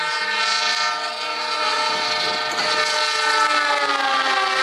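A KAI CC 206 diesel locomotive's horn sounding one long, loud blast, the semboyan 35 warning signal at a level crossing, as the train comes past at speed. From about two seconds in, the noise of the train's wheels and cars rises under the horn, and near the end the horn's pitch drops slightly as the locomotive passes.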